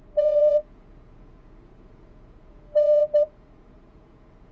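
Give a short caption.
The 2015 Jeep Cherokee's ParkSense parking-sensor chime beeps inside the cabin while the car reverses into the spot.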